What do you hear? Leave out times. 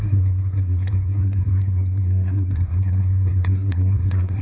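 Steady, loud low rumble of a bicycle in motion on a paved path, picked up through a seat-post-mounted GoPro Hero 2 camera.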